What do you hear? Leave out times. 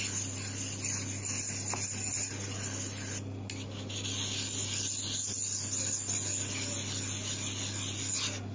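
Steel knife blade being stroked back and forth on a Cretan (oil) whetstone, a steady rasping hiss that pauses briefly a few times.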